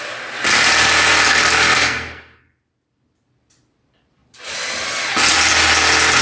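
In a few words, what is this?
drill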